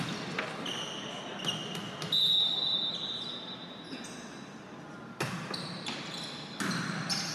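Indoor volleyball sounds: a referee's whistle blows for about a second, two seconds in, and a ball bounces on the floor. A sharp smack a little after five seconds is the serve being struck, followed by short sneaker squeaks on the hardwood floor and another hit near the end.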